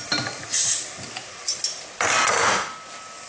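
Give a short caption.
Scattered clinks and knocks of kitchen utensils and a bottle being handled, over a faint steady sizzle from diced apples and onions cooking in butter in a saucepan.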